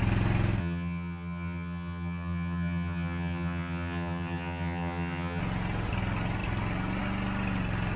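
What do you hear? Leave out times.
A loud, steady engine running without a break.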